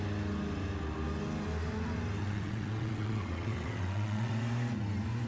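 Autocross cars' engines revving up and down as they race around a dirt track.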